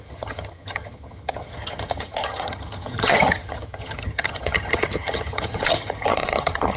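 Foil-lined plastic toy packet being torn open and crinkled by hand: scattered crackles, one loud sharp tear about three seconds in, and denser crinkling near the end.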